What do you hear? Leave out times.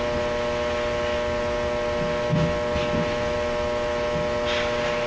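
Steady electrical mains hum, several even tones held at one pitch. A few faint brief noises break through it.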